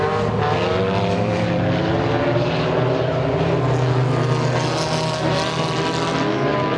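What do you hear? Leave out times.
Several compact stock cars racing on a dirt oval, their engines revving up and falling away over and over, several at once, as the cars go by.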